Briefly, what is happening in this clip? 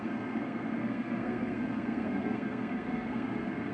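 Steady low hum with hiss and no distinct sound event: background recording noise.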